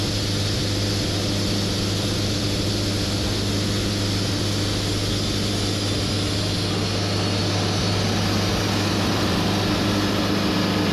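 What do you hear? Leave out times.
Wood-Mizer band sawmill cutting through a log: the mill's engine hums steadily under the hiss of the band blade in the wood.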